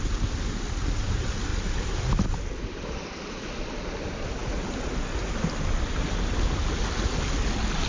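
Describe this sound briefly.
Wind buffeting the microphone with a low rumble, over the rush of a shallow stream running over rocks.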